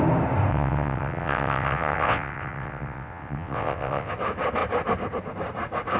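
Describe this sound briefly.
Damp rag scrubbed briskly back and forth over a car's cloth headliner.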